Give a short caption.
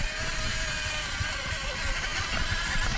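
Kuberg Ranger electric dirt bike's motor whining at speed, its pitch rising and falling as the rider speeds up and slows, over a steady low rumble of wind and the bumpy trail.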